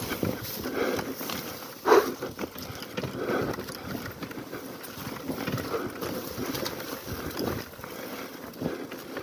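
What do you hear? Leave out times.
Honda Tornado dirt bike rolling down a steep, rocky grass slope: irregular knocks and rattles from the knobby tyres and suspension jolting over rocks and tussocks.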